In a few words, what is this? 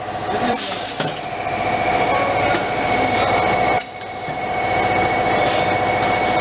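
sealing machine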